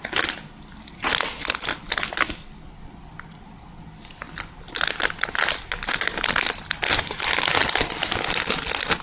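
Clear plastic packaging crinkling as a squishy toy is squeezed and handled inside its sealed bag, in irregular bursts, with a quieter spell about two and a half to four and a half seconds in.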